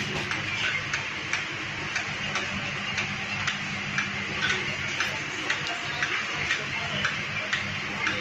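Regular light ticking, about two ticks a second, over a steady low hum. The sound cuts out abruptly just before the end.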